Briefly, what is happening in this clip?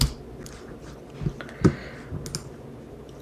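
Scattered single clicks from a computer mouse and keyboard, a few in all.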